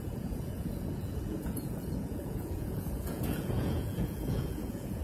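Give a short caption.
Airliner cabin noise on final approach.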